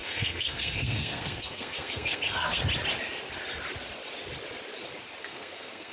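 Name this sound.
outdoor ambience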